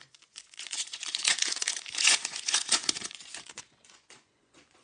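Trading-card pack wrapper being torn open and crinkled: a dense crackle that builds about a second in, runs for around three seconds and then dies away.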